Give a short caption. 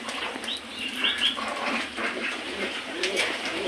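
Budgerigars chirping in short, high calls.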